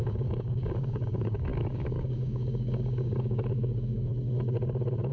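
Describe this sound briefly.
Speedboat's outboard engine running steadily at speed, a constant loud drone, with water rushing along the hull.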